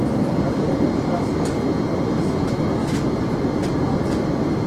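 Interior noise of a Thameslink Class 700 electric multiple unit running along the line: a steady rumble from the wheels and track, with a few faint clicks here and there.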